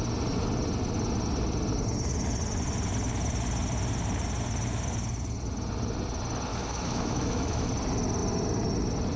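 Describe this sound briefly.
Sikorsky S-64 Skycrane heavy-lift helicopter hovering close overhead: its rotor and turbines make a loud, steady din with a constant high whine running through it.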